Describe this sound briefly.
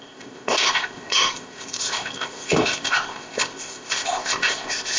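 Someone rummaging among objects and handling them: an irregular run of clatters, clinks and rustles.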